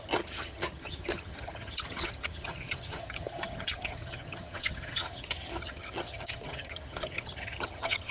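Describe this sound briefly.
A person chewing and biting food close to the microphone: wet mouth clicks and crunches at irregular moments, from eating minced shrimp larb with fresh, crisp kradon leaves.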